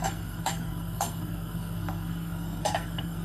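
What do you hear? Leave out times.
A spoon clicking against a mixing bowl as pancake batter is scraped out into the frying pan. The clicks are short, light and uneven, about eight of them, over a faint steady low hum.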